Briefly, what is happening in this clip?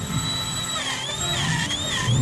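Handheld trim router running at a high whine while cutting grooves into a wooden door panel along a straightedge.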